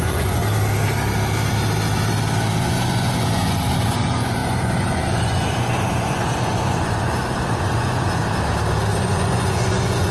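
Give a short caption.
Tracked horizontal wood grinder running hard under load, its big diesel engine droning steadily as it chews through land-clearing debris. A tracked excavator feeding it works alongside.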